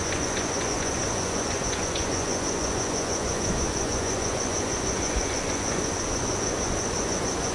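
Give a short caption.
Crickets trilling in a steady, high-pitched, finely pulsing chorus.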